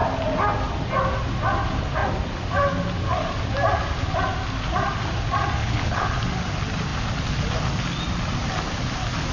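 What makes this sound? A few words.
dog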